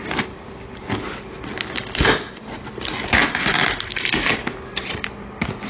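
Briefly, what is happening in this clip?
Packing tape being picked at and peeled off a cardboard shipping box by hand: irregular ripping and crinkling of the tape.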